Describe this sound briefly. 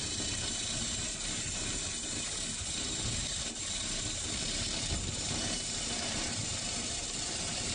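Manual chain hoist being worked by hand.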